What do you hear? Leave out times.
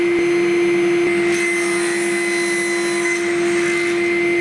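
Axminster cast-iron table saw's induction motor running steadily with the blade spinning: a constant hum with a thin high whine over a hiss.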